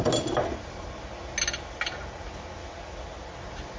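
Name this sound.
paint gun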